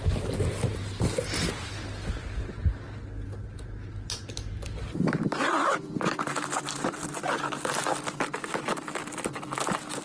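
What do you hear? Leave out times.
A black plastic courier mailer being torn open and pulled off a cardboard box: crinkling and rustling plastic with repeated sharp ripping sounds.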